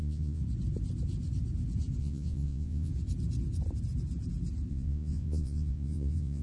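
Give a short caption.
Fine-tooth plastic comb scratching through short, tightly waved hair and over a flaky scalp, combing out dandruff in repeated short strokes, over a steady low rumble.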